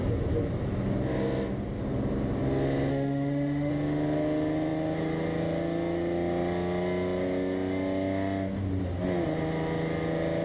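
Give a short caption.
BMW 325i straight-six engine heard from inside the cabin at full track pace.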